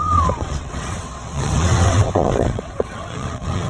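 Street traffic: a vehicle engine running low, swelling in the middle, with a single short high note falling in pitch near the start.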